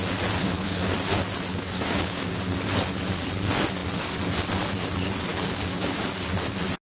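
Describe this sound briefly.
Ultrasonic tank running, its water cavitating and churning: a steady, dense hiss with a thin high whine above it and a low buzzing hum beneath.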